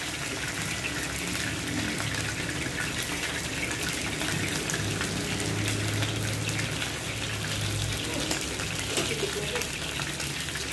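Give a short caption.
Flour-dredged chicken breast pieces frying in shallow oil in a nonstick pan.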